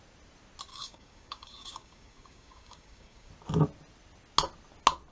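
Hammer striking a punch held against a motorcycle's electric fuel pump to knock its casing apart: four sharp metallic strikes in the last two seconds, the first the loudest. Before them, faint small clicks of parts being handled.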